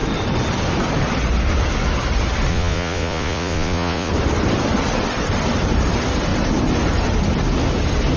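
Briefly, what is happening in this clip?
Steady rain falling, with low thunder rumbling underneath that swells and eases several times.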